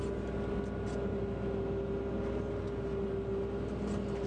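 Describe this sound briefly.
Tractor running, heard from inside its cab: a steady engine hum with a low rumble.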